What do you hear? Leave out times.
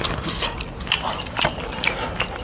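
Close-up eating sounds: scattered wet mouth smacks and clicks of chewing, with meat torn by hand from a platter of chicken.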